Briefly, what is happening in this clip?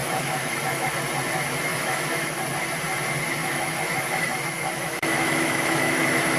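Metal lathe running while a boring bar cuts the bore of a nut blank: a steady mechanical whine with constant tones.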